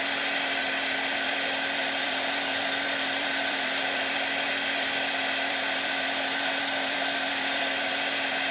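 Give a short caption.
CNC milling spindle running with a steady whine.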